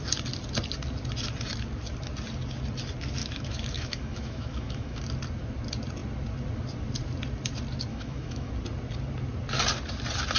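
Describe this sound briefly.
Aluminium foil being crinkled, torn and folded by hand, a run of crackles and small clicks, with light taps and scrapes of small metal tools on a tabletop.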